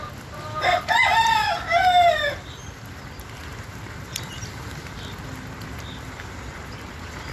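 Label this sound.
rooster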